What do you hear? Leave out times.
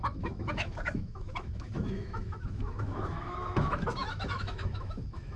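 Chickens clucking and squawking as one is caught by hand inside a wooden coop.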